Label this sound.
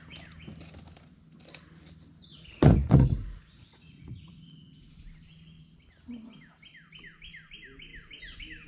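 songbird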